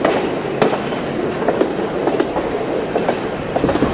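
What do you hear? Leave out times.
Heritage train running, heard from an open carriage window: the wheels click sharply over rail joints.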